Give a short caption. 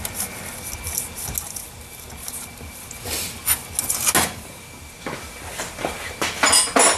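Scattered light metallic clicks, taps and clinks of hand tools and small fittings being handled inside a plasma cutter's open metal case while a pressure switch and its wires are fitted.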